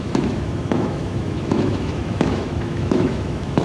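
Footsteps on a hard floor at an even walking pace, a sharp click about every 0.7 s, over a low steady hum.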